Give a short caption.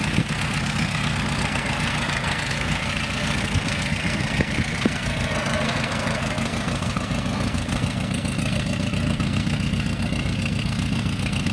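1927 Ford Model T's four-cylinder engine running as the car drives by, growing louder as it comes close.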